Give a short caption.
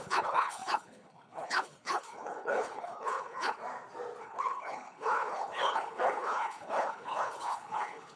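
Many kennelled shelter dogs barking and yipping at once, one bark quickly following another and overlapping.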